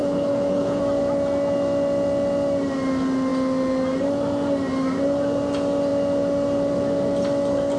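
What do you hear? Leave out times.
An engine running steadily with a humming tone that steps up and down in pitch a few times, with voices in the background.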